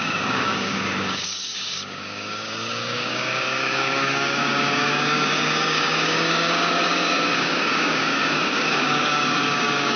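Motorcycle engine running at road speed, heard through an onboard camera with wind and road noise. About one and a half seconds in there is a short hiss and a brief dip in level, then the engine note rises over the next few seconds and holds steady.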